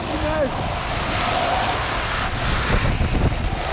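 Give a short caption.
Wind buffeting an action camera's microphone during a ski descent, mixed with skis hissing and scraping over the snow.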